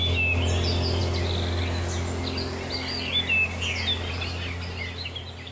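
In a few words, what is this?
songbird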